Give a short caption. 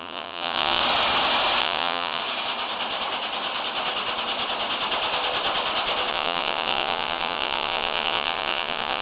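Almond cracking machine running.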